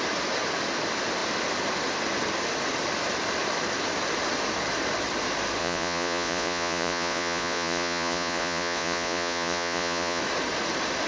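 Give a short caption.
A small waterfall pouring over a rock ledge and splashing onto the stones of a stone-lined channel. It makes a steady, unchanging water noise.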